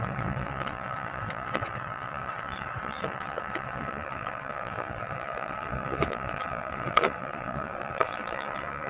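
Scattered small plastic clicks and taps as parts inside an Epson L3110 printer are pushed and fitted by hand, trying to snap into place, over a steady background hum.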